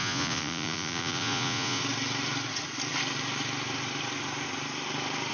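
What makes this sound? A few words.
vehicle engine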